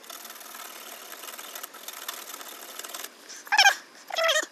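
A pet animal gives two short, high-pitched whining calls about three and a half and four and a half seconds in. Before them there is a faint, steady rasp of a small hand file being worked on a brass bushing.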